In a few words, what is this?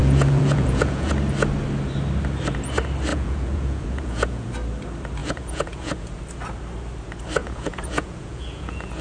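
handling noise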